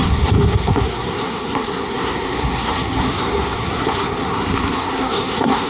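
Phak wan (sweet leaf) greens with garlic and chili sizzling in oil in a nonstick frying pan as a slotted spatula stirs and tosses them. A few sharp clacks of the spatula against the pan come through, the loudest near the end.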